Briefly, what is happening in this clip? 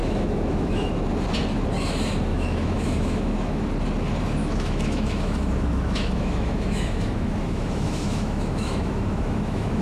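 Running noise inside a Brussels STIB PCC tram on the move: a steady rumble from the wheels and running gear, with frequent clicks and knocks from the rails.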